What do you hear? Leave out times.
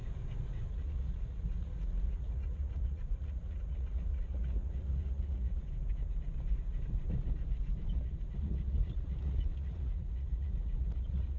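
Jeep ZJ Grand Cherokee heard from inside the cabin as it crawls over a rough dirt and gravel trail: a steady low rumble of engine and tyres with small jolts from the bumps.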